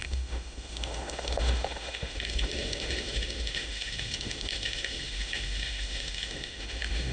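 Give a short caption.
Muffled underwater sound from a diver's camera.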